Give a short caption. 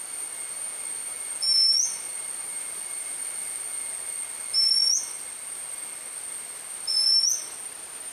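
Male Oriental magpie robin calling.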